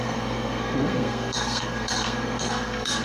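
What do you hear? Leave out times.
Spoon clinking and scraping against a bowl as it is scraped clean of the last noodles.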